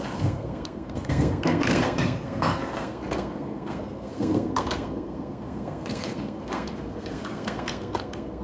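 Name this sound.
toy ambulance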